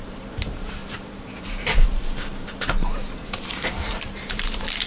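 A foil trading-card pack being handled, torn open and crinkled by hand. A few light clicks and taps come first, then the crinkling grows denser and louder toward the end.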